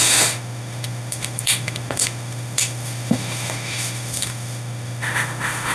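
Hands handling a marker pen and a sheet of paper: a brief paper rustle, then several sharp clicks and taps. Near the end the felt-tip marker starts scratching across the paper. A steady low hum runs underneath.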